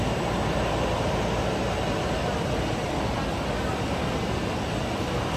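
Jet airliner engines running, a steady rushing rumble that holds an even level throughout.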